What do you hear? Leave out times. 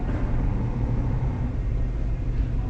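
Steady low rumbling hum, with a few faint short sounds over it.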